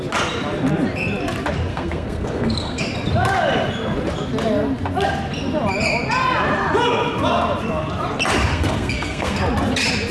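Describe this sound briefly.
Badminton play in a sports hall: the sharp cracks of rackets hitting a shuttlecock come irregularly throughout, over the echoing chatter of many voices across the hall.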